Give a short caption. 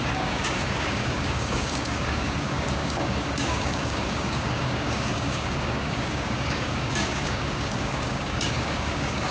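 Battered chicken pieces deep-frying in a wok of hot oil: a steady rain-like hiss and bubbling.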